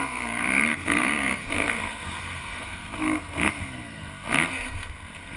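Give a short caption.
Dirt bike engine revving hard and dropping back again and again, its pitch climbing with each burst of throttle and falling as the rider rolls off, with several loud surges.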